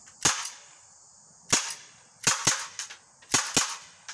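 Umarex SA10 CO2 blowback pellet pistol firing: about seven sharp shots at an uneven pace, a couple of them in quick pairs.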